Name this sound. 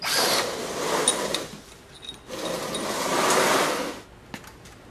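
power tool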